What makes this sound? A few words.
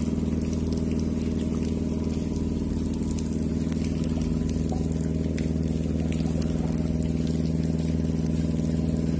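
engine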